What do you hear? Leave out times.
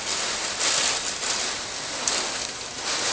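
Heavy wind-driven rain and strong gusts of a severe storm cell, rising and falling in surges.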